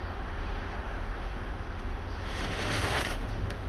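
A brief rustle, as of the plastic sheeting around the mushroom crates being brushed, about three seconds in, followed by a small click, over a steady low rumble of handling or wind on the microphone.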